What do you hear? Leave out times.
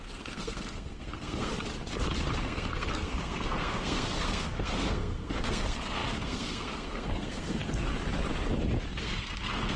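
Mountain bike descending a rocky dirt trail at speed: wind buffeting the camera microphone over tyres crunching on dirt and stones and the bike rattling.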